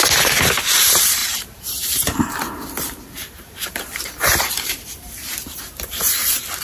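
Paper rustling and scraping as a mailed envelope is opened and a card is pulled out, busiest in the first second and a half, then a few faint rustles.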